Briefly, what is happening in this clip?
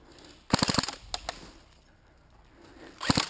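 Airsoft guns firing.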